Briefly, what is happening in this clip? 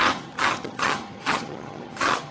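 Workshop handling noises: a series of short, irregular taps, clicks and rustles from a plastic mixing cup, a plastic roller tray and fiberglass cloth being handled on a metal work table.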